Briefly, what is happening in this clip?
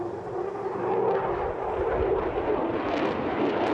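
Lockheed Martin F-35A's single afterburning turbofan running loud as the jet passes.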